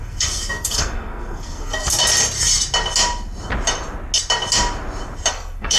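Metal pots, pans and utensils clattering and clanking in irregular knocks, each one ringing briefly, over a steady low hum.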